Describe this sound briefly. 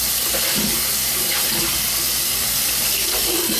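Bathroom sink tap running steadily while things are rinsed, with a few light knocks of items being handled.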